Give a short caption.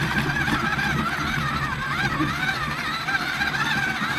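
Radio-controlled rock crawler's brushed electric motor and geared drivetrain whining as it drives over grass, recorded on the truck itself. The pitch wavers with the throttle.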